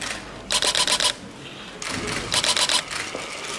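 Camera shutters firing in rapid bursts, three short runs of quick clicks about half a second long each, as photos are taken of a certificate handover and handshake.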